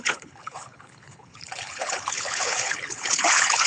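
Shallow seawater splashing and sloshing as someone wades through it, starting about one and a half seconds in and growing louder.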